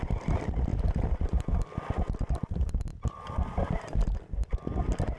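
Radio-controlled monster truck bouncing over rough grass, heard through a camera mounted on it: a rapid, uneven clatter of knocks and rattles from the chassis and suspension. A motor whine comes and goes a few times.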